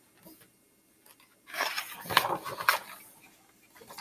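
Hardcover picture-book page being turned: a rustle of paper lasting about a second and a half, with a couple of crisp crackles, starting a little under halfway in after a quiet stretch.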